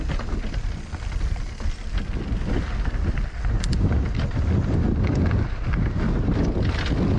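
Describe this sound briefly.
Wind rushing and buffeting over the camera microphone as a mountain bike is ridden, with frequent clicks and knocks from the bike throughout.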